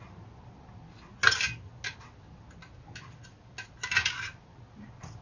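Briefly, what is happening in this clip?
Light metallic clinks and rattles from a small hinged metal tin as the fishing reel's small bearings are handled and tipped out onto paper towel. There are about five short bursts, the longer ones a brief rattle.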